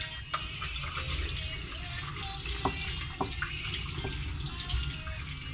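Banana pancake batter being stirred by hand in a bowl, a wet liquid sound with a couple of light clicks of the utensil against the bowl a little after the middle.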